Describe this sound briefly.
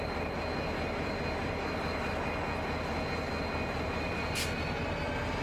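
Two diesel-electric freight locomotives, a G class and an 81 class, pulling a loaded grain train away from a standstill, their engines running steadily under load.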